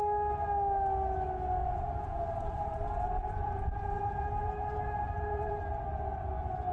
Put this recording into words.
snd part of the test, alarm signal